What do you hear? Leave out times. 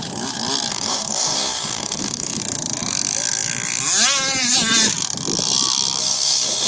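Nitro RC boat engines, small glow-fuel two-strokes, running at high revs with a whine whose pitch rises and falls as the boats pass.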